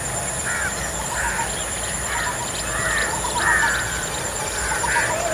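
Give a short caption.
Wild birds chirping and calling over and over in short notes, over a steady high-pitched whine.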